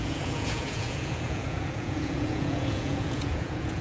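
Steady low outdoor background rumble, even throughout with no distinct events.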